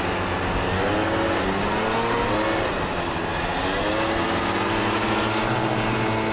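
Two-stroke scooter engine running on the move, its pitch rising and falling twice with the throttle, over wind noise.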